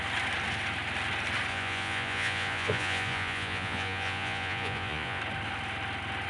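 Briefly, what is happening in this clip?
An engine running steadily, with scattered sharp knocks over it.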